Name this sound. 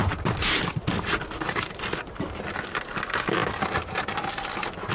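plastic sheet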